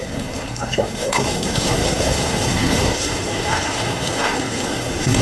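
Hotteok sweet pancakes frying in oil on a griddle, a steady sizzle, with one sharp clack about a second in.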